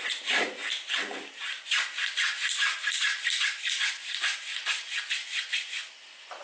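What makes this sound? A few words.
hand plane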